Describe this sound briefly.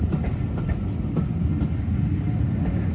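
Railway passenger coaches rolling past close by.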